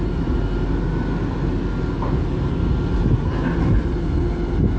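Heavy diesel grapple truck running steadily while its knuckle-boom grapple works a pile of logs, with a few dull knocks from about three seconds in, the last near the end.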